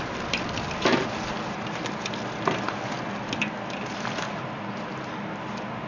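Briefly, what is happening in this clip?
Fried chicken tipped from a steel bowl into a large steel mixing bowl of sticky sauce and tossed with a plastic plate and spoon.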